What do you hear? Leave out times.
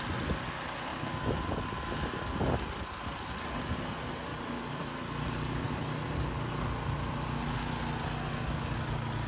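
Two gasoline snow blowers running under load, chewing through deep snow and throwing it, with a steady engine drone. Low gusts of wind buffet the microphone a few times.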